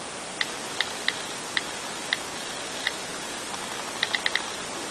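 iPhone on-screen keyboard key clicks, one short click for each key tapped while typing. About eleven clicks at an uneven typing pace, with a quick run of four about four seconds in.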